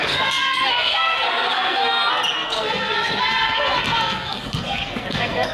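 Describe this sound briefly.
Basketball dribbled on a wooden gym floor, bouncing again and again, with voices calling in a large, echoing sports hall.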